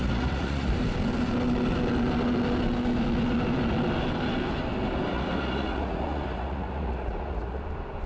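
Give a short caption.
Electric multiple unit passing close by: a loud, steady rumble of wheels on rails with a steady hum.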